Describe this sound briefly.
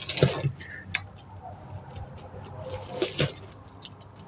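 Costume jewellery being rummaged in a heap.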